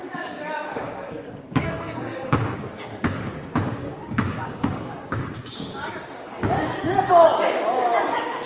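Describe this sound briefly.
Basketballs bouncing on a hardwood gym floor during a youth game, with indistinct shouting from players, coaches and spectators echoing in the hall.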